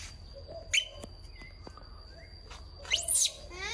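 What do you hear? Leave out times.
Baby monkey giving a string of short high squeaks and chirping calls, several sweeping sharply up in pitch.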